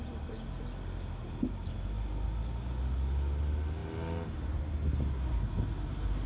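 Steady low rumble of a car driving, heard from inside the car, with its engine note rising for a moment about two and a half to three and a half seconds in and a few knocks as it rolls over the road.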